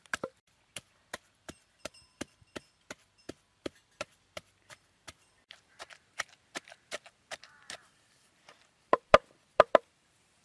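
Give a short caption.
Wooden pestle pounding chillies and garlic in a wooden mortar.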